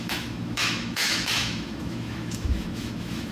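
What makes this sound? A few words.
hands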